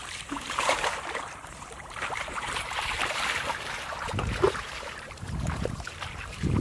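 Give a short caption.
Irregular splashing and sloshing of muddy shallow water as hands and legs churn through the mud.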